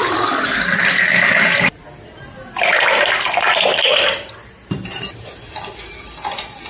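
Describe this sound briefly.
A spoon clinking against a drinking glass and steel containers.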